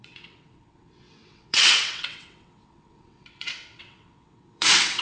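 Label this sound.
hammer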